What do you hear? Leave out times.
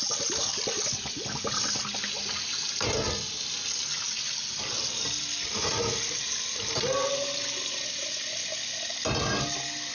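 Tap water running steadily into a metal pot in a kitchen sink as hands rinse the salt off brined fish, with sloshing.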